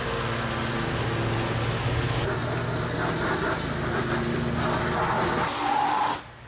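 Pressure washer blasting a hard jet of water across a wooden cleaning table and a cooler: a loud steady hiss of spray over a steady machine hum, cutting off suddenly near the end.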